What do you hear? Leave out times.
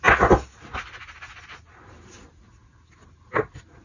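Stamping by hand with clear acrylic-mounted stamps and ink pads: irregular clicks and taps of hard plastic blocks and ink pad cases set down on the work surface. Short scuffing rustles come between them as stamps are inked and pressed onto cardstock.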